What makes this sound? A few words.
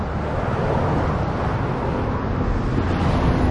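ambient noise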